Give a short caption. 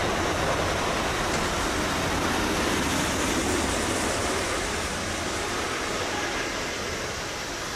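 Boeing 767 freighter's GE CF6-80C2 turbofan engines spooling up to takeoff thrust.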